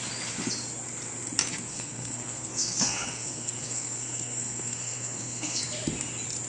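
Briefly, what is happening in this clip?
Maine Coon kitten and toy poodle puppy wrestling on a hardwood floor.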